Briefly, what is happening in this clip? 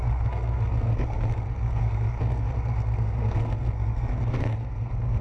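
Bicycle rolling over wet brick pavers and asphalt, heard from a handlebar-mounted camera: a steady low rumble with frequent knocks and rattles from bumps in the road.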